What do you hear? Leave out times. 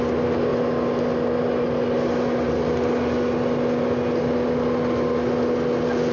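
Skid steer engine and hydraulics running steadily under load with a constant hum, while the hydraulic tree shear cuts sections from a downed tree trunk.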